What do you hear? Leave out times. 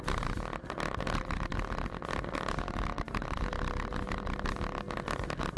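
Continuous ride noise picked up by a bicycle-mounted camera: wind rushing over the microphone, with frequent clicks and rattles from the camera and bike as it rolls along the paved path.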